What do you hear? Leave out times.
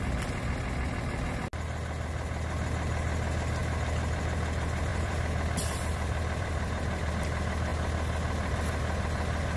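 Large diesel engine running steadily at a low, even idle.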